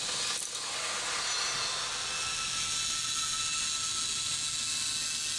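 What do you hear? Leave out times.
Motor-driven K'nex roller coaster chain lift running: plastic chain links clattering steadily over the gears, with a few sharper clicks along the way.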